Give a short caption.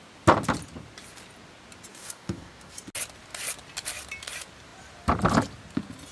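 Repeated short rasping strokes of a julienne peeler drawn down a raw carrot, shaving it into thin strips.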